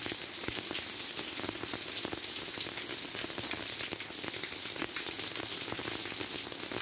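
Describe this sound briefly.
Heavy rain falling steadily on bare ground, a dense even hiss of drops with fine patter.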